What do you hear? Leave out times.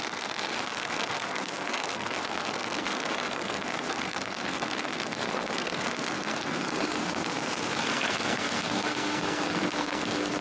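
Steady rain falling on hard surfaces.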